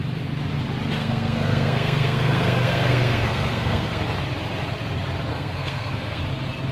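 A motor vehicle's engine running close by, its hum growing louder about two to three seconds in and then easing off.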